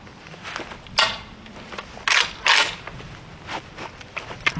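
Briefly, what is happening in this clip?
Sharp metal clicks from a Zastava ZPAP85 AK's KNS adjustable gas piston being dialed up eight clicks.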